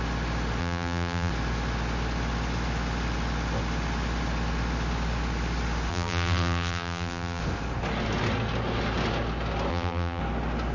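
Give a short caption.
Tractor-driven PTO wood chipper running steadily on the tractor's diesel engine.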